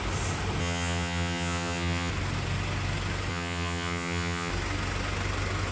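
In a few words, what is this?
diesel engine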